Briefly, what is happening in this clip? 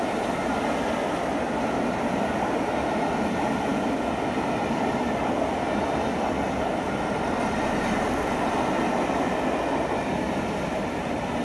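The LNER A3 steam locomotive Flying Scotsman sounds its whistle.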